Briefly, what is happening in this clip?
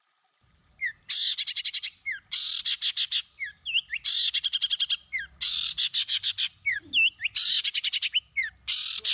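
Songbird calling in harsh, rapid buzzing chatters.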